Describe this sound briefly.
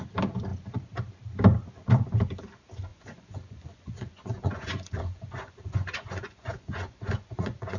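Hands threading a small plastic nut onto a plastic float valve stem through the wall of a plastic tub: a run of small clicks and plastic rubbing.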